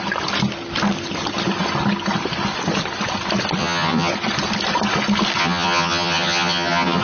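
Water poured from a plastic bottle into a bucket, splashing and trickling, with scattered knocks and clicks and a faint steady low hum. The water is being added to mix an expansive demolition powder.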